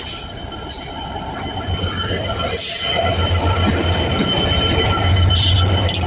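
Diesel locomotive at the head of a passenger train running past close by, its steady engine drone growing louder as it comes alongside. Short clicks and a sharp noise about two and a half seconds in come from the wheels and running gear on the track.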